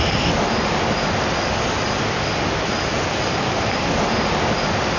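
Steady high-pitched insect chorus, pulsing evenly, over a soft background hiss.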